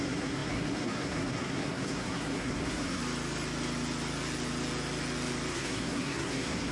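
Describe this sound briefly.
Single-cylinder 6.5 HP Matrik petrol engine running steadily, driving a forage chopper while green grass is fed through its blades.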